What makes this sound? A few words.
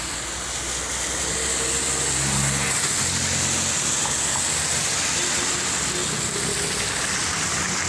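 rain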